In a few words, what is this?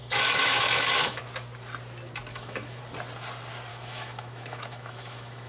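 sewing machine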